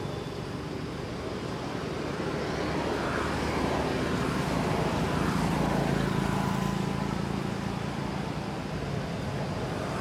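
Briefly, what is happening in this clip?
Road traffic passing.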